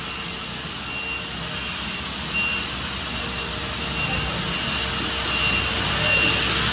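Isuzu Elf Giga minibus's diesel engine running at low revs as the bus manoeuvres slowly, growing gradually louder, with a faint high whine coming and going.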